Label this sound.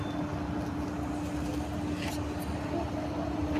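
background hum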